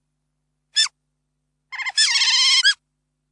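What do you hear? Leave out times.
Otter squealing: four long, high-pitched squeals that bend up and down in pitch.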